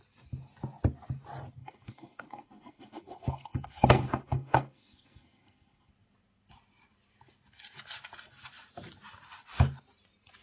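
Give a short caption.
Cardboard watch box being handled: a run of knocks, taps and rubbing as the lid is worked off. After a pause, paper cards slide and rub against the box.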